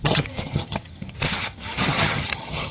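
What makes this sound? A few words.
child voice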